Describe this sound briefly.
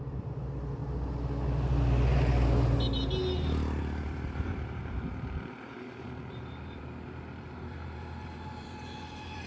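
Motor traffic passing close on a two-lane road, with horns sounding.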